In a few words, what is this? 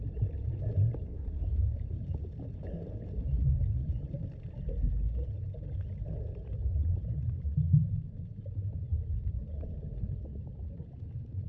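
underwater bubbles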